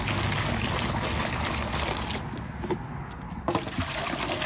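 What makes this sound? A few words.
pouring water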